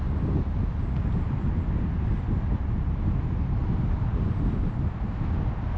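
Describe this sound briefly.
Wind buffeting a microphone mounted on the outside of a car cruising at freeway speed, over a steady low rumble of road and tyre noise.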